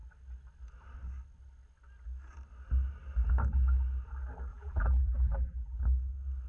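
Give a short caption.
A Fluidesign single racing scull being rowed: water rushes along the hull over a low rumble on the boat-mounted microphone.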